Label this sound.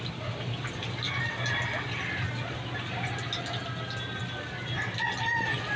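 mouth eating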